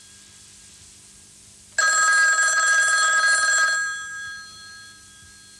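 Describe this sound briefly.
Old rotary-dial desk telephone's bell ringing.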